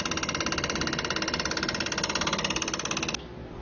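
Carbide-insert turning tool taking an interrupted cut on a spinning oak bowl on a lathe. It chatters in a fast, even rhythm of about a dozen hits a second as the tool strikes a puffed-up blob of Alumilite resin on the bowl's edge once each turn. It cuts off suddenly near the end.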